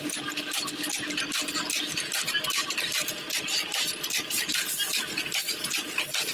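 Mild-steel link chain making machine running, its forming mechanism clattering with rapid, irregular metallic clicks and clacks, several a second, as it bends iron wire into chain links.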